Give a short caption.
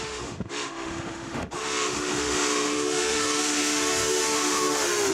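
Union Pacific 844's steam chime whistle sounds a chord in several blasts.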